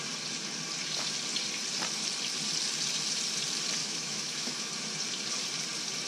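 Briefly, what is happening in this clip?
Flour-coated chicken pieces deep-frying in a pan of hot oil, giving a steady, unbroken sizzle.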